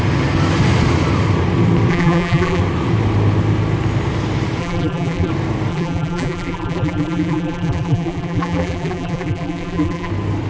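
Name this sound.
bus engine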